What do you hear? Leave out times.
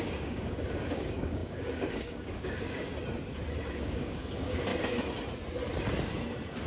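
Double-stack intermodal container train of loaded well cars passing close by, with a loud, steady rumble and the wheels clicking over rail joints, plus brief high wheel squeals.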